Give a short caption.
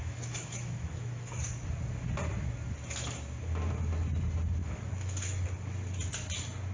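Knife cutting raw potato into chunks held in the hand over a pot of water: scattered light clicks and ticks over a steady low hum.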